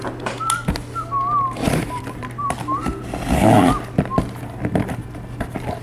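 A man whistling a wavering tune while a knife slices through the sealed cardboard case, with scraping and clicking of cardboard. The loudest is a scraping burst about three and a half seconds in.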